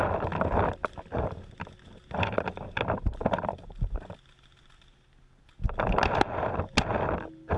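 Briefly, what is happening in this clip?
Rapid popping of paintball markers firing, over close rustling and scuffing of grass and gear against the helmet camera.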